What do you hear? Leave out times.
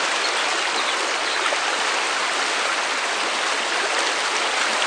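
Shallow stream running over rocks.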